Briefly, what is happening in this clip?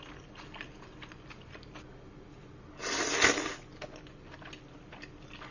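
Close-miked eating of thick udon noodles: about five loud slurps.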